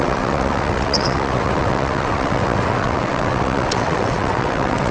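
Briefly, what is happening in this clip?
Steady rush of flowing river water.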